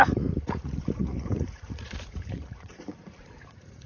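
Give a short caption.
Water sloshing and lapping against a small wooden country boat moving across open water, with wind buffeting the microphone.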